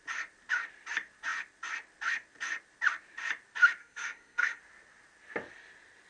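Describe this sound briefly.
Small-end bush from a Triumph T120R connecting rod, twisted back and forth by hand on a rolled lap clamped in a vice.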